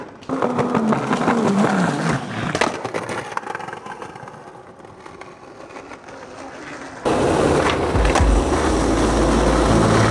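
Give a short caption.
Skateboard wheels rolling over stone paving slabs, clicking at the joints.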